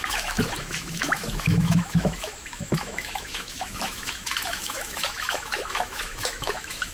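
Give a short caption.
Water trickling and dripping close by.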